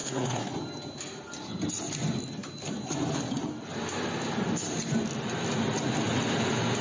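Automatic wire crimping and heat-shrink-tube insertion machine running: a steady mechanical clatter with short air hisses from its pneumatic cylinders every few seconds. The noise grows louder about halfway through.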